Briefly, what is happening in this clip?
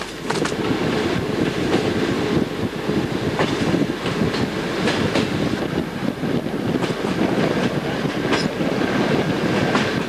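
Passenger train running, heard from inside the carriage: a steady rumble and rattle of wheels on track.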